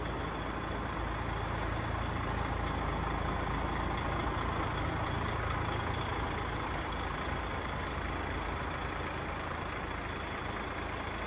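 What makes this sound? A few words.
truck engine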